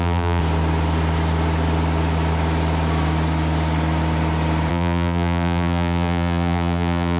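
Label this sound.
sawmill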